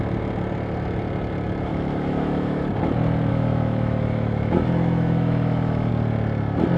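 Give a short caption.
2023 Ducati Monster SP's 937 cc L-twin engine heard from the rider's seat while cruising at a steady throttle.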